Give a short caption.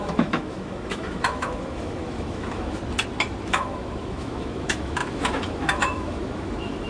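Metal serving spoon clinking and scraping against a plate and the rim of a large metal biryani pot as rice is dished out, about a dozen irregular clinks with a short ring.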